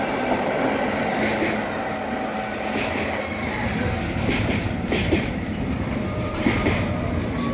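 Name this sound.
freight train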